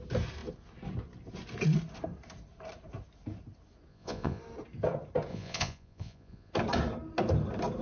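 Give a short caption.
BERNINA sewing machine sewing a zigzag stitch over a thin cord to make a couched tendril.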